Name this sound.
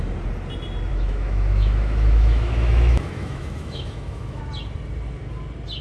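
bird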